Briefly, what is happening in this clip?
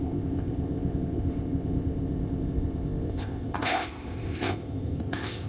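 Metal tongs clinking and scraping in a stainless steel steam-table pan of shredded beef.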